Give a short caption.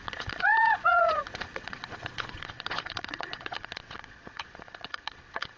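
Raindrops striking the camera as irregular sharp clicks.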